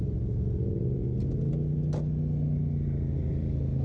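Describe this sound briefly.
Polaris RZR Turbo side-by-side's turbocharged engine running at low trail speed, heard from inside the open cab, with knocks and rattles from the rough ground.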